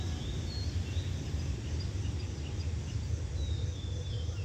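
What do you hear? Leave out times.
Small birds chirping and twittering in short high calls over a steady low rumble.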